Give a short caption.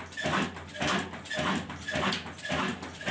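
Insaf Daska 'black engine' diesel running steadily.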